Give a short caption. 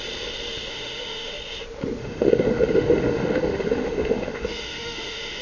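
Scuba diver breathing through a regulator underwater.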